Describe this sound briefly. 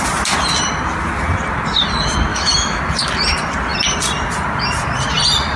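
A bird chirping in many short high calls, with a couple of sharp clicks, over a steady low background hum.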